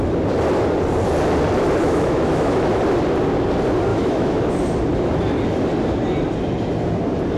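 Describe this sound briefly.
Subway train rumbling through the station.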